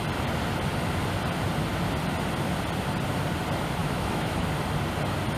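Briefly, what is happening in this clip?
Deep, steady brown noise: an unbroken, muffled rush with most of its weight in the bass and no distinct waves or other events.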